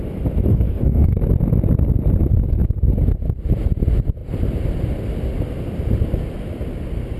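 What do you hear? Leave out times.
Airflow buffeting the microphone of a harness-mounted camera during paraglider flight.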